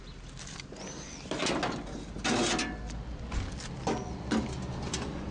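Steel side cowl of a 1967 Vyatka Elektron scooter being unlatched and lifted open: a series of metallic clunks and rattles, the loudest about two and a half seconds in.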